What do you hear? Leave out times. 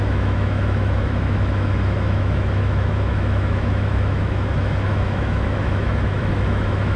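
Flight-deck noise of an ATR 72 turboprop airliner on approach: the steady drone of the propellers and engines, with a strong low hum and air rushing past the cockpit. It comes in loud at once and holds steady.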